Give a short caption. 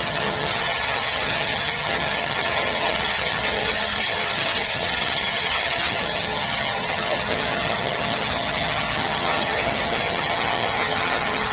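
Sawmill saw running and cutting red meranti timber.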